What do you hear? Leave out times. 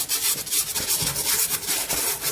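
Toothbrush scrubbing a white Nike Air Force 1 trainer with baking soda paste.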